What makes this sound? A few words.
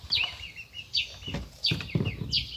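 bird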